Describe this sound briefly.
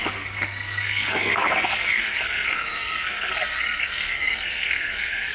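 Tamiya CR-01 electric RC rock crawler driving slowly over rocks and up a wooden pallet ramp: a steady motor and gear whine under scattered clicks and knocks of the tyres and chassis on stone and wood.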